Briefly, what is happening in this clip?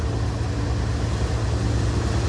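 Diesel-electric locomotives of a BNSF freight train passing close by: a steady low engine drone that grows a little louder, over wheel and rail noise.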